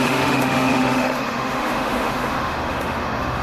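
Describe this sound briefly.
Steady vehicle traffic noise.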